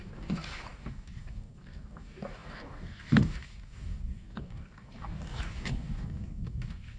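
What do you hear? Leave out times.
Sea water sloshing and slapping against a kayak hull, under a steady low rumble of wind on the microphone. Scattered knocks and clicks run through it.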